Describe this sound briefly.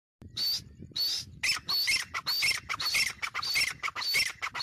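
Francolin calling.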